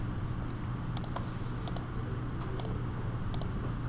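Computer mouse clicks: four quick double ticks, each a button press and release, less than a second apart, over a faint steady low hum.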